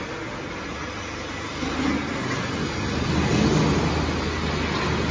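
Forklift engine running as the forklift drives, a steady low engine hum that grows a little louder from about one and a half seconds in.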